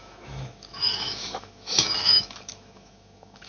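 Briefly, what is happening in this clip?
Eating soup with a metal spoon: the spoon clinks against the bowl, with sipping and chewing sounds in irregular bursts.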